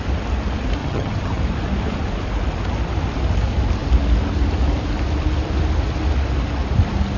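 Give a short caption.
Shallow stream running steadily over pebbles and around rocks.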